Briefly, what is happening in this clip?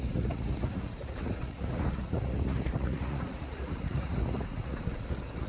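Wind rushing over the microphone of a handlebar-mounted camera on a mountain bike riding fast downhill, with tyres rolling over a dirt trail and scattered knocks and rattles from the bike over bumps.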